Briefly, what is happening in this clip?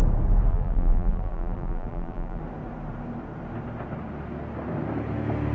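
Deep, low rumble of a cinematic soundtrack.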